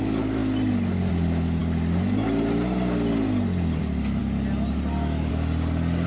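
A Jeep's engine revving in repeated swells, rising and falling in pitch about three times, as the vehicle struggles for traction on a sandy climb.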